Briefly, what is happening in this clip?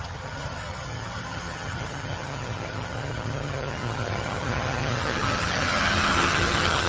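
Road traffic.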